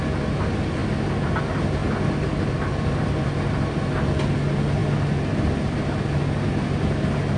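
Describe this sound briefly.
Indesit IDC8T3 condenser tumble dryer running.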